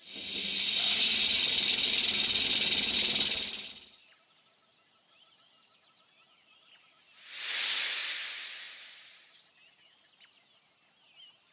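Rattlesnake shaking its rattle in a steady buzz for about four seconds. A few seconds later comes a snake's hiss that swells and fades away.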